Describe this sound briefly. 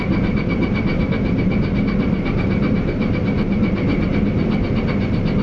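Tugboat's diesel engines running hard as it works the cargo ship off the berth: a steady low rumble with a constant whine over it.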